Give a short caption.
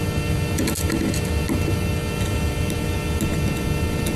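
Scattered light metallic clicks and taps as a small screwdriver works the screws of a Titanium PowerBook's base plate. They come in a few short groups.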